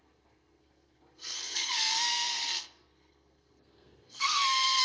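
Folded paper strip held between the fingers and blown through like a reed, giving a high buzzing tone with the hiss of breath, twice: the first about a second and a half long, the second starting near the end and sliding slightly lower in pitch. The buzz comes from the blown air setting the paper flaps vibrating, the same way air sets the vocal cords vibrating.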